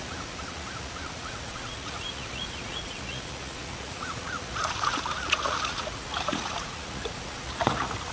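Birds calling across calm water in quick series of short repeated notes, about four a second, one higher-pitched than the other. A few knocks on the boat deck break in during the second half, the loudest near the end.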